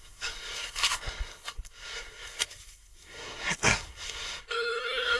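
Spade strokes cutting and scraping into sticky field soil, a series of short knocks and scrapes. Near the end a metal detector sounds a steady beep for about a second over the dug spot, signalling a high-conductivity metal target.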